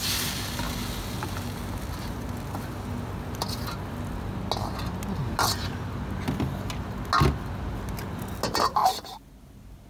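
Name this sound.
wok frying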